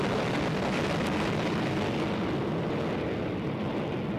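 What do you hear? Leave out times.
An F-15 Eagle's twin Pratt & Whitney F100-PW-220 turbofans, first a high steady turbine whine.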